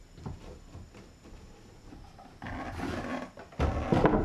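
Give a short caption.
Insect screen being handled and fitted over a plywood fan box: scattered sharp clicks and knocks.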